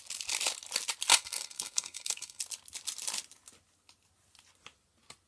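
Foil trading-card packet being torn open and crinkled: a dense crackle of foil for about three and a half seconds, then only a few faint ticks.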